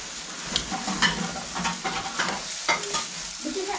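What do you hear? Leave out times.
A steady sizzling hiss with frequent sharp clicks and knocks, like something being stirred or scraped, and wavering pitched sounds over it.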